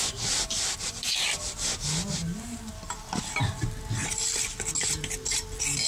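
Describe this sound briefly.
Hand trowel scraping, scooping and packing wet, gritty concrete mix into a mould while a concrete spice mortar is being cast. It makes a continuous run of rough scrapes and small clicks of the blade on the mould.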